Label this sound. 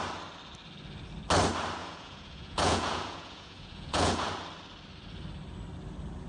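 shotgun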